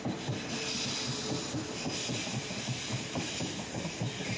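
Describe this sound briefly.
South Western Railway Class 450 Desiro electric multiple unit running into the platform.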